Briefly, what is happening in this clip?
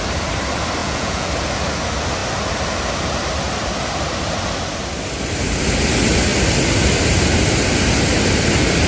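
Steady rush of falling water from a waterfall, with no pitch to it. The water sound is broken by several abrupt cuts, changing level at each, and is loudest in the later part.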